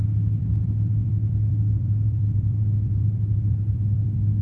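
Vehicle driving through deep floodwater, heard from inside the cab as a steady low rumble.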